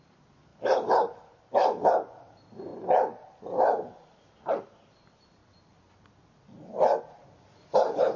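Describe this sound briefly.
A dog barking over and over in rough play with another dog over a toy.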